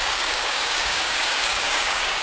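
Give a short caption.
Steady rushing water, a continuous even hiss that swells gently a few times.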